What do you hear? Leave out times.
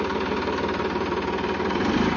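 Massey Ferguson 9500 tractor's diesel engine idling steadily.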